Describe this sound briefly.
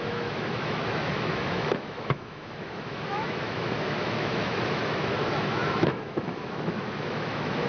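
Distant fireworks shells bursting.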